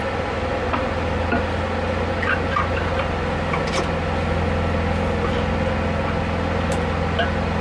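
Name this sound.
tumbler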